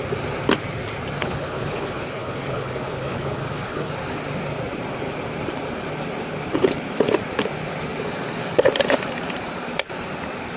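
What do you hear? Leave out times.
Hands handling a small plastic fish container and its perforated snap-on lid.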